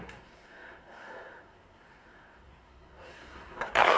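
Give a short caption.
A couple of knocks.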